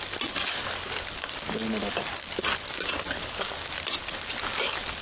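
Sliced green chillies frying in hot coconut oil in a clay pot, sizzling steadily as a steel ladle stirs them, with a few sharp clicks scattered through.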